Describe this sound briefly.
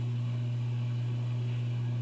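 A steady low electrical hum fills the room, even and unchanging, with a few faint soft ticks.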